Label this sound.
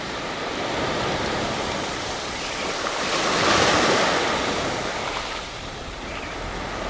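waves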